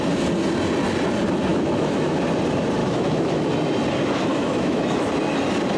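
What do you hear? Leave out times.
Freight train's tank cars and covered hopper cars rolling steadily past at a grade crossing: a continuous rumble with the clatter of wheels over the rail joints.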